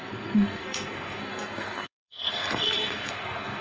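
Steady hiss of a gas stove burner on medium under a covered kadhai, with a few light metallic clinks of steel cookware. The sound cuts out briefly about halfway.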